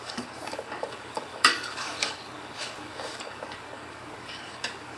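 Metal spoon stirring beef pieces in a large stainless steel pot, scraping and knocking against the pot. There are a few sharp clinks, the loudest about one and a half seconds in.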